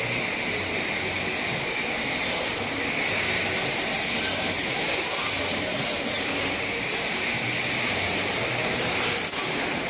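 Electric RC drift cars running on an indoor track: a steady hiss of small motors and tyres on the smooth floor, with short rising whines as a car speeds up, about four and a half seconds in and again near the end.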